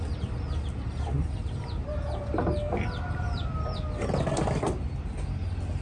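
Chicks peeping steadily in short, high, falling chirps, about three or four a second. A lower, drawn-out call sounds in the middle, and there is a short scuffle of noise about four seconds in.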